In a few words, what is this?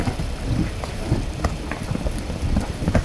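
donkey hooves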